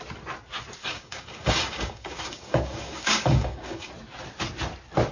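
Foam packing and cardboard rustling and scraping as the contents of a cardboard box are pulled out by hand, in short irregular bursts with one sharper scrape about three seconds in.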